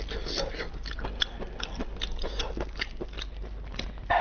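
Close-up eating sounds: biting and chewing cooked octopus tentacles, a steady run of wet clicks and smacks, with one louder burst near the end.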